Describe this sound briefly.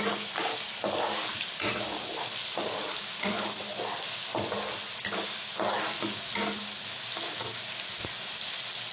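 Minced garlic and chopped red onion sizzling in hot oil in a wok, with a wooden spatula stirring and knocking against the pan many times at an irregular pace.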